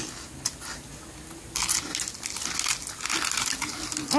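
Plastic snack packet crinkling in short spells as it is handled. Near the end a loud, drawn-out cry starts and holds a steady pitch.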